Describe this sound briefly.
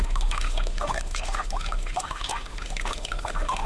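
Running water: a steady, dense rush of many small splashes over a constant low rumble.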